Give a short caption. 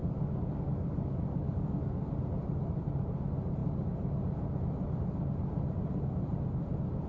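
Steady low drone of a ship's engine underway, with rushing wind and water noise.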